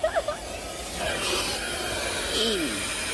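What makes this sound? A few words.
vacuum cleaner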